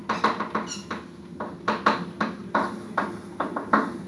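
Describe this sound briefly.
Chalk writing on a blackboard: a quick, irregular run of taps and scratching strokes.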